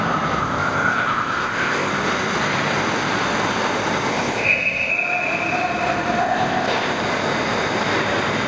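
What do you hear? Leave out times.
Steady noisy ice-rink ambience during a hockey game in play, with indistinct voices from the stands.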